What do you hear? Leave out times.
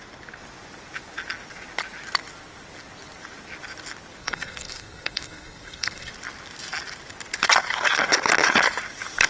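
Honeybees buzzing around their comb, mixed with rustling of leaves and branches and scattered clicks and knocks from handling in the tree.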